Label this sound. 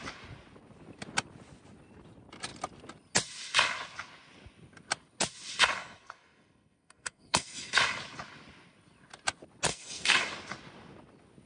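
rifle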